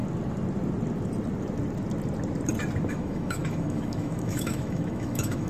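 Tap water running into a lab sink and splashing over a slide rack held under the stream, with several short sharp splashes or clinks in the middle, over a steady low rumble.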